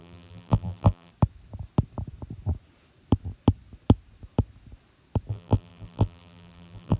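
Stylus tapping on an iPad's glass screen while handwriting, about two dozen short, irregular taps.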